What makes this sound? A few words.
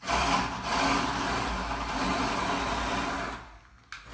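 drill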